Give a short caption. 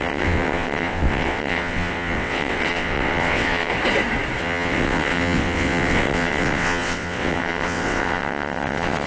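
Moving train heard from inside the carriage: steady running noise with irregular clicks and clacks from the wheels on the track.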